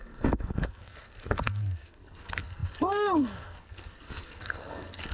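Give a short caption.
Seawater splashing and sloshing against a surfboard and a waterline action camera as a surfer paddles, with irregular splashes and a low rumble of water on the microphone.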